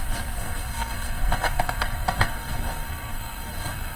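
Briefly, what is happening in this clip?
Small scrapes and clicks of a new wick and its metal wick carrier being handled and turned by hand in an Aladdin Blue Flame 37 kerosene heater.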